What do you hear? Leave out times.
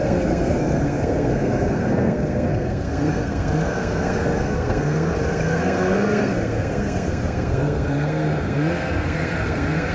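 Snowmobile engine running under way, its pitch repeatedly rising and falling as the throttle is worked, over a steady rushing noise.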